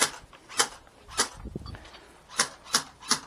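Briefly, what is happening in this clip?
Airsoft rifle firing.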